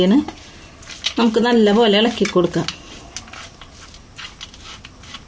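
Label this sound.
spatula stirring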